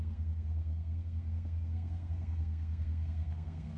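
Ford 5.0-litre (302) small-block V8 of a 1988 Mustang GT idling steadily and evenly, which the owner takes for running as it should.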